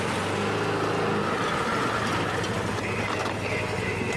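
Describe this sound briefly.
Side-by-side UTV engine running steadily at low revs, with a few small knocks over it.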